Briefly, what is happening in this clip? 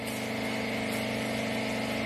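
Hydraulic baler's motor and pump humming steadily.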